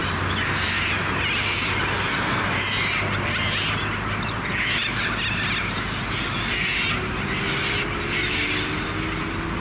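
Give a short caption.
V/Line A-class diesel locomotive A66 hauling passenger carriages towards the listener: a low steady engine hum.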